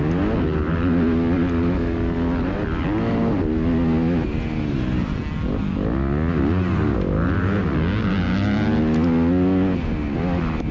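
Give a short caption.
Yamaha YZ250F four-stroke single-cylinder motocross engine heard up close from the bike, revving hard and falling back over and over as the rider works the throttle and shifts.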